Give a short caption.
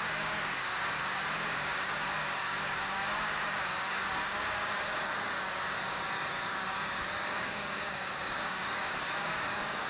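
Quanum Follow Me quadcopter's electric motors and propellers whirring steadily at close range.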